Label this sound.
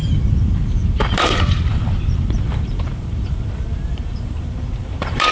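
softball bat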